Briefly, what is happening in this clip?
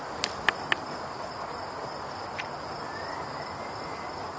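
Steady chirring of insects.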